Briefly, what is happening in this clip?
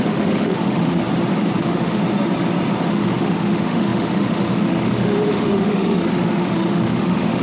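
Cremation furnace running: a steady drone of its burners and blower fans, an even rushing noise with a constant hum through it.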